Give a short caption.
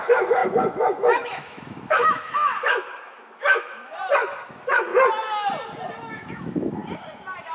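Dogs barking and yelping in a rapid run of short, sharp barks during a tense standoff, as a pit bull charges at another dog and goes for his neck.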